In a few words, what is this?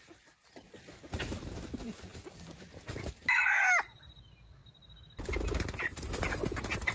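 rooster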